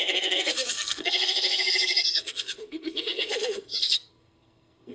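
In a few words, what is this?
goat bleat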